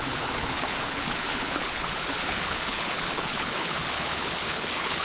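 Water of a small mountain stream cascading over rocks, a side branch of a waterfall: a steady rushing hiss.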